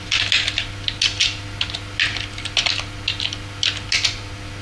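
Typing on a computer keyboard: a string of irregular, quick key clicks as a command is entered, over a faint steady hum.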